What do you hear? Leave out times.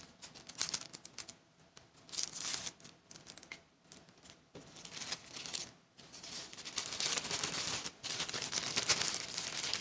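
Thin plastic packaging bags crinkling and rustling in the hands in irregular bursts, as sunglasses and a cloth are slid into them.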